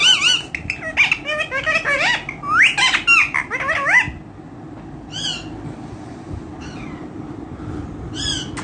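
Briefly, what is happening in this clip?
Indian ringneck parakeet calling in bursts of chattering squawks and chirps.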